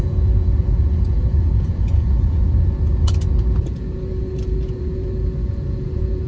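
Airbus A320 cabin noise while taxiing: a steady low rumble with a constant hum over it. A few light clicks or rattles come about three seconds in.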